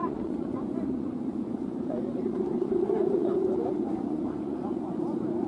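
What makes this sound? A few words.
kite hummer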